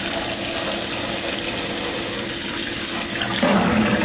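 Kitchen faucet running steadily into a stainless steel sink, the stream splashing onto the wet fur of a capuchin monkey. A low tone comes in near the end.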